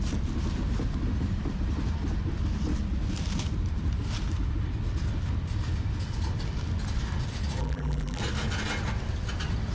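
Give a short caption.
Freight cars rolling past close by: a steady, heavy rumble of steel wheels on the rails, with scattered clicks and clanks.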